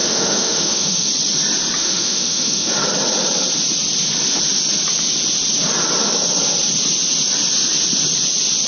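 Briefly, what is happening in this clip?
Steady high-pitched drone of insects.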